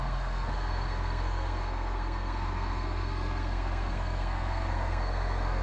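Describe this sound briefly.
Komatsu D61EX bulldozer's diesel engine running steadily, a low rumble with a thin steady whine above it.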